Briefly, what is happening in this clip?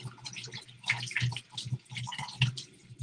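Water running from a tap into a sink, with hands being rinsed under the stream.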